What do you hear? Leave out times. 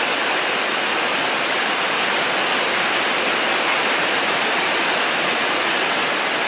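A steady, even rushing noise with no distinct events, like heavy rain or running water.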